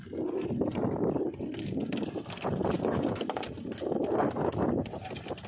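Wind buffeting the microphone on open water, a loud, uneven rushing that swells and drops, with scattered small clicks and knocks from handling the fishing line and catch.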